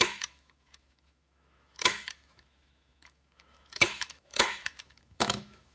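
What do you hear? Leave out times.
Manual staple gun firing staples through upholstery fabric into the wooden stool top.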